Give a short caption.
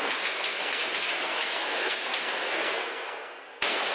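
Shotgun fire from several shooters on a firing line: sharp blasts that each trail off in a long echo.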